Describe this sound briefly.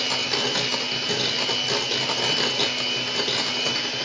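Electric hand mixer beating whipped egg-and-sugar sponge batter in a bowl: a steady motor whine with the beaters whirring through the batter.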